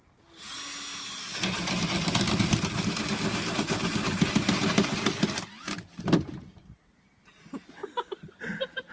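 Cordless drill boring a hole through plywood. The drill spins up briefly, then runs under load for about four seconds as the bit cuts, stopping around six seconds in with a knock. Laughter follows near the end.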